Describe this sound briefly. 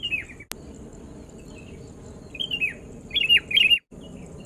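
Sooty-headed bulbuls calling: several loud bursts of rapid chattering, with shorter separate calls in the later part, as a wild rival bulbul closes in on a tethered decoy bulbul.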